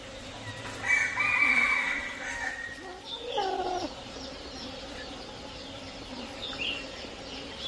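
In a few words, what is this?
rooster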